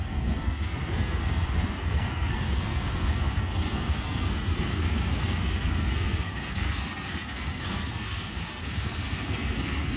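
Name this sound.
train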